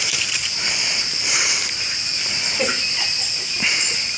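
Insects chirring in a steady, high-pitched drone, with a few faint clicks near the start.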